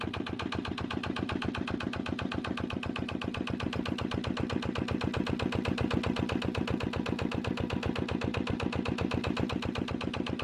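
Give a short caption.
1965 Lister LD1 single-cylinder air-cooled diesel engine running steadily with an even beat, fitted with a reconditioned injector.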